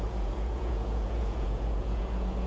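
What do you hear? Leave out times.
Steady deep rumble with a constant engine hum from a large river cruise boat under way.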